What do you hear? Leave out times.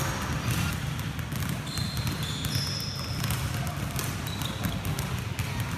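Several basketballs dribbled at once on a hardwood gym floor: a dense, overlapping stream of bounces with no let-up.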